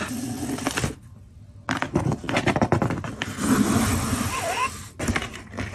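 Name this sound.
paper packaging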